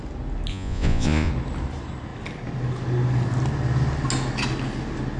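Rice and dal being mixed and scooped by hand on a plate: soft squishing with light clicks, and a sharper knock about a second in, over a low steady hum.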